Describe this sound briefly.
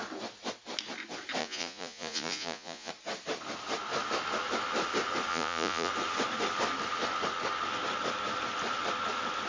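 Metal lathe running steadily with a high steady whine, facing off a round copper tube held in the chuck.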